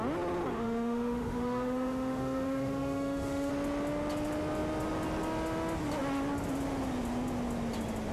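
Kawasaki Z900's inline-four engine pulling hard under throttle over a steady rush of wind noise. A quick rev blip comes at the start, then a long pull with the pitch slowly rising. The pitch dips a little about six seconds in and eases down toward the end.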